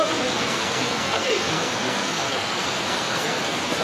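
Indistinct voices of a close crowd over a steady rushing noise.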